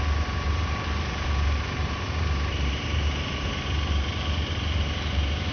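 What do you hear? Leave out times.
Engine and road noise of a moving passenger vehicle heard from inside its cabin.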